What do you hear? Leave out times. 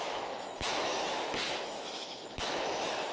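A small seven-shot consumer firework cake (Sun's Fireworks Dalmatian) firing its shots one after another.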